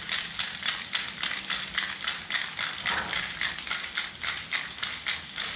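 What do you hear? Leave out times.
Aerosol spray paint can hissing as silver paint is sprayed in fill strokes.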